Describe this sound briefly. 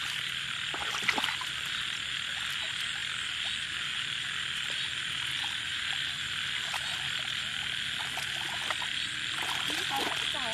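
A dense chorus of frogs calling steadily from the flooded paddy.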